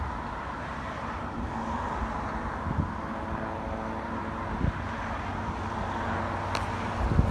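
Small light helicopter's engine running steadily on the ground, a low hum with a few steady engine tones. Wind buffets the microphone in the last second.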